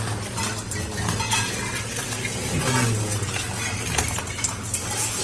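Metal mandala offering plate and rings clinking and scraping, with rice grains rattling on the metal in many short, irregular clicks.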